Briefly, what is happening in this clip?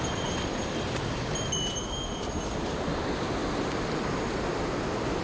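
Mountain stream rushing steadily, the water running high and swollen after recent rain.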